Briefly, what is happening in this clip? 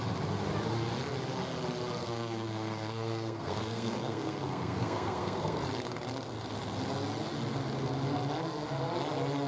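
Engines of several modified compact pickup trucks running and revving up and down over one another in a demolition derby, with a few sharp knocks from the trucks colliding.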